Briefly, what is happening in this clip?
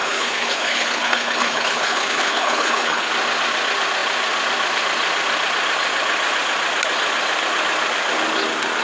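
Level crossing warning alarm sounding steadily while the red lights flash, over a continuous rumble.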